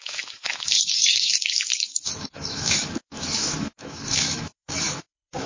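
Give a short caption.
Kitchen mixing sounds in short, abruptly cut snippets: batter being stirred and folded with a spatula in a glass bowl, with light clinks against the glass.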